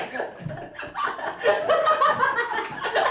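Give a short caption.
Several people laughing hard.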